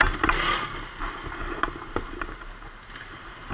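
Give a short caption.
Close clicks, knocks and scrapes on the helmet camera's microphone, such as come from handling it or moving the head.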